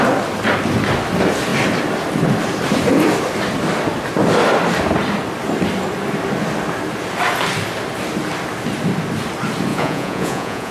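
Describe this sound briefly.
Lecture-hall room noise while a projected video plays silently.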